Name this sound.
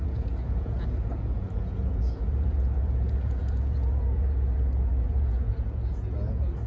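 icebreaker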